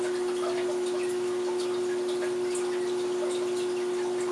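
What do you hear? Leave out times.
A steady electrical hum from the quail chick brooder, with soft scattered ticks of coturnix quail chicks pecking and scratching in wood shavings.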